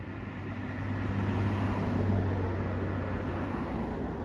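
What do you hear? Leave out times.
A vehicle passing by.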